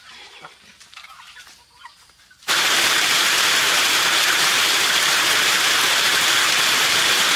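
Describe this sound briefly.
Heavy rain pouring down steadily.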